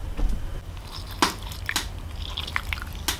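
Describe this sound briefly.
Dishes and utensils clinking and knocking against each other again and again, with some liquid being poured or splashed in between.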